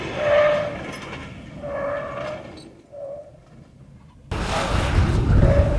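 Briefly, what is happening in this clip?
Pickup truck's tyres squealing in several short bursts during hard swerving at speed, over road and wind noise.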